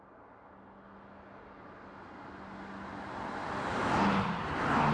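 Two BMW M3/M4 Competition cars, each with a twin-turbo straight-six, approaching and passing one after the other. Their exhaust note builds steadily and peaks twice, about four and five seconds in, as each car goes by.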